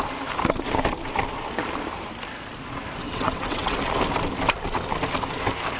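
E-mountain bike riding over a rough forest trail: steady tyre and rolling noise with frequent sharp knocks and rattles from the bike.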